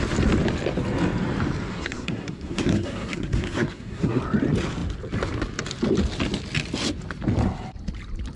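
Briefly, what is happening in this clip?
Someone climbing onto and settling into a kayak: irregular low thumps and knocks on the hull, with rustling and clicks from gear being handled.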